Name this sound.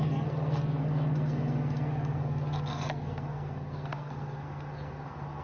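vehicle engine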